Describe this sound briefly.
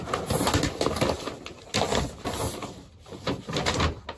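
Paper sheets and plastic packaging being handled and rustled, in stop-start bursts with many sharp taps and clicks and a few quiet pauses.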